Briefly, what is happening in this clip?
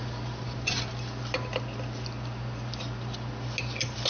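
Sharp metallic clicks and clinks of a steel hex key against the brake caliper's slide pins and bracket as the pins are screwed in. The clicks are scattered.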